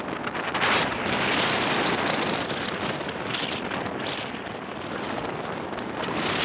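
Strong wind buffeting the microphone, a loud rushing that rises and falls in gusts.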